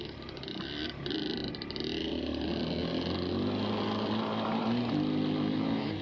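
Honda XR200R's air-cooled four-stroke single-cylinder engine running as the bike is ridden, its pitch climbing in steps over a few seconds and falling back near the end.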